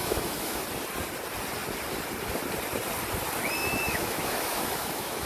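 Small Gulf of Mexico waves breaking and washing up a sandy shore in a steady, continuous wash, with wind buffeting the microphone.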